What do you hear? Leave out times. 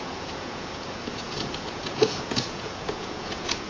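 A sheet of origami paper being folded and creased by hand on a wooden table.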